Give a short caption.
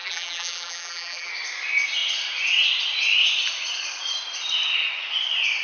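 Many small birds chirping and calling over one another, a dense, continuous chorus of short high chirps that swells and fades a little.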